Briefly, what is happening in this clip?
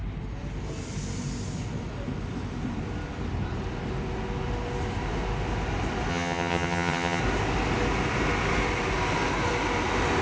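Local passenger train pulling in along a station platform.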